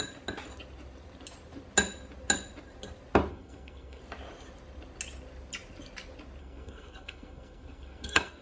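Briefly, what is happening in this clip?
Metal fork and spoon clinking and scraping against a plate while eating, in irregular sharp clinks, several of them ringing briefly.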